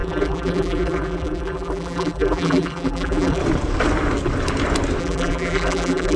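Boyueda electric scooter ridden fast over rough, holey ground: the scooter rattles and knocks over the bumps, above a steady motor whine and a low rumble of wind on the microphone.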